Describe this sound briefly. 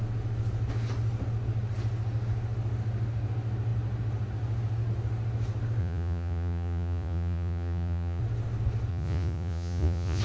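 A steady low machine hum runs throughout.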